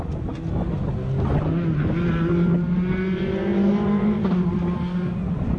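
Engine running at high revs, holding a fairly steady pitch with small wobbles and a step up in pitch, for a few seconds before fading near the end, with wind on the microphone.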